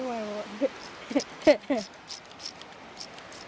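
A child's voice making a long falling whine, then a few short laugh-like sounds, with scattered light clicks and rustles.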